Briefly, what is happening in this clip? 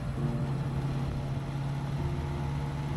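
Honda Gold Wing motorcycle with sidecar running at a steady road speed, its engine hum mixed with wind rush on the bike-mounted microphone.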